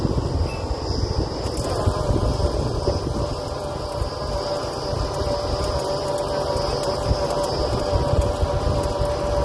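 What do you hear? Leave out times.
Truck-mounted borewell drilling rig's engine running steadily, with gusty wind rumbling on the microphone.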